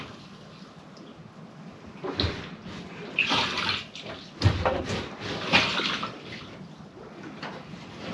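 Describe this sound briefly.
Fuel left in a Ford Mondeo ST220's plastic fuel tank sloshing about as the tank is tilted and turned by hand.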